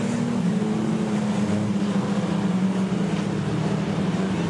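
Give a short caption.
A pack of speedway stock cars racing, several engines running loud together, their pitches rising and falling as the cars accelerate and back off.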